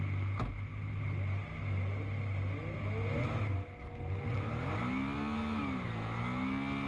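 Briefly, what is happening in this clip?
Supersprint race buggy's engine running steadily at low revs.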